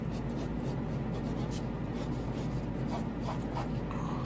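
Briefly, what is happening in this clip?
Pencil lead scratching on paper as a head is sketched, faint and steady, with a few sharper scratches.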